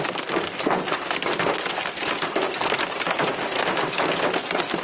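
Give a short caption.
Hailstorm with heavy rain: a steady, dense clatter of hailstones and rain pelting the ground, with no let-up.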